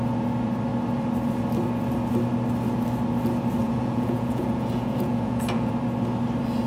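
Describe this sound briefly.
Steady mechanical hum of room equipment, with faint soft rubbing of hands rolling a coil of clay on a wooden table.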